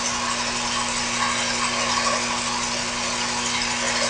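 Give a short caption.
Mini lathe running steadily while turning a bronze workpiece: a constant motor and gear hum with an uneven, scratchy hiss of the tool cutting over it.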